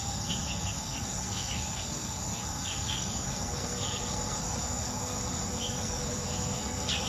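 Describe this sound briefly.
Steady high-pitched chorus of insects, like crickets, with a few short chirps scattered through it.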